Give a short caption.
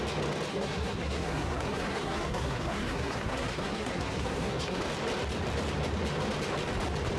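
A group of parai (thappu) frame drums beaten fast with sticks, the strokes coming close together without a break.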